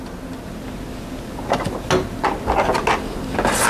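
Thin clear plastic blister packaging and small plastic model parts handled: a low steady hum at first, then a run of light clicks and rattles from about two seconds in, and a crisp crinkle of the plastic tray near the end.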